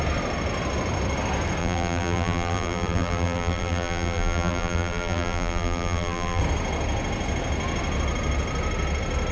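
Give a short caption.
Emergency vehicle siren.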